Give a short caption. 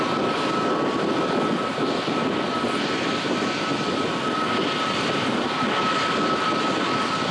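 Airbus A321neo's Pratt & Whitney PW1100G geared turbofan engines running at taxi power as the airliner taxis past: a steady jet rumble with a steady whine held at one pitch.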